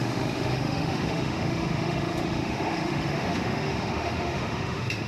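Steady low engine rumble from nearby traffic, with a single sharp clink of metal cutlery against the bowl about four and a half seconds in.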